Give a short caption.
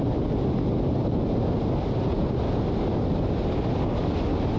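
Steady low rumble of a car driving: tyre, road and engine noise, even and unbroken.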